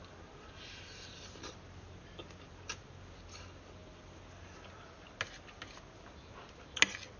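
A metal spoon scraping and clinking against a plate while eating, with a short scrape early on and a few sharp clicks, the loudest about six and a half seconds in.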